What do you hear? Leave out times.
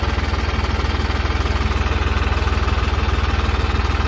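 New Holland 5620 diesel tractor engine idling steadily, left running while warm after hard work.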